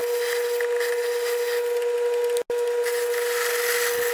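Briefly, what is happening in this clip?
1937 South Bend metal lathe turning 2-inch bar stock while a carbide-tipped tool cuts into it: a steady high whine over the hiss of cutting. The sound breaks off briefly a few times.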